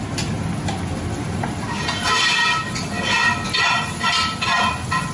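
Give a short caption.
A metal spatula stirring and scraping beef karahi around a metal karahi, with the yogurt gravy sizzling as the meat is fried down (bhuna) until the oil separates.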